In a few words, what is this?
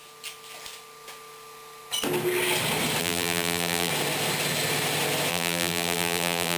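table saw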